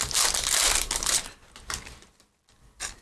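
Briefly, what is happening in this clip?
Foil wrapper of a trading-card pack being torn open and crinkled.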